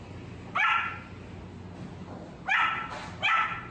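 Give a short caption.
Pomeranian puppy barking: five short, high-pitched little barks.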